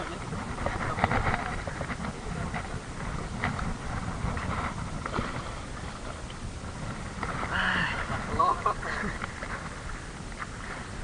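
Indistinct voices of people on a small fishing boat over steady wind and sea noise, with a few short clicks and knocks.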